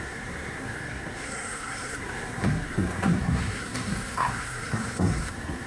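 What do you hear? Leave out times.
Dry-erase marker writing on a whiteboard.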